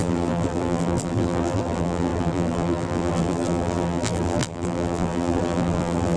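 Steady roar of cabin noise inside a Boeing 777-200ER airliner in flight, from the engines and the air rushing past the fuselage. A few light clicks sound over it, the sharpest a little past the middle.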